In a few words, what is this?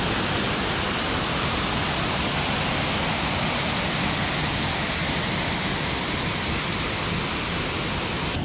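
waterfall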